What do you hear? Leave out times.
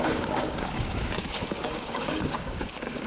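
Transition Sentinel full-suspension mountain bike riding down a dirt forest trail: tyres rolling over dirt and roots, with many small knocks and rattles from the bike.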